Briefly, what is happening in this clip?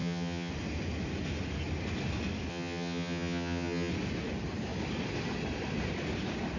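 Freight cars of a long mixed freight train rolling steadily past: a continuous rumble of steel wheels on rail with irregular clickety-clack over the rail joints.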